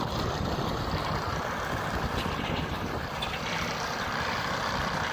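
Bobcat compact track loader's diesel engine running steadily as the machine drives along with its snow plow blade.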